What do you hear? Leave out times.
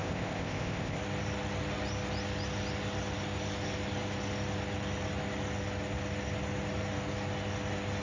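Steady electrical hum of high-voltage substation equipment: a low drone with several even, unchanging overtones over a constant low rumble.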